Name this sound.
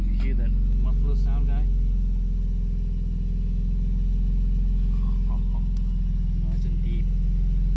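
car engine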